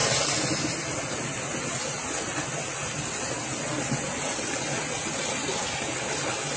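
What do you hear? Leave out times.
Heavy rain pouring down, a steady hiss of water.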